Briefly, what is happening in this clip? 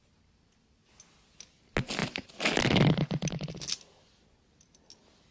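A few faint clicks.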